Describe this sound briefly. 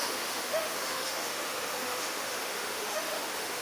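Steady hiss of water spraying from a homemade oscillating garden sprinkler, with a few short bird calls over it.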